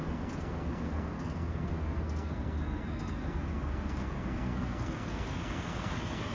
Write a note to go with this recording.
Traffic and clicking traffic lights during sound walk